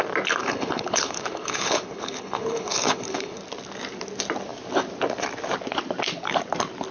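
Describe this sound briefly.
Close-miked chewing and crunching of fried snacks and raw salad, with many sharp crunches.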